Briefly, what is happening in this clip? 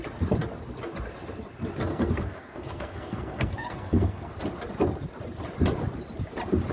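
Pedal boat underway.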